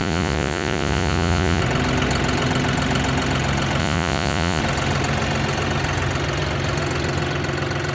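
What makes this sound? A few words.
tractor engine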